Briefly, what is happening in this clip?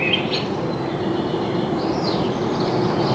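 Outdoor lakeside ambience: small birds chirping and singing in short phrases now and then over a steady background hiss with a faint low hum.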